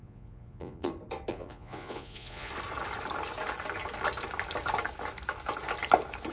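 Raw cut potatoes sizzling and crackling in the hot oil of an electric deep fryer. A wire fry basket clinks a few times about half a second in, then the frying starts about one and a half seconds in and grows louder as the fries hit the oil.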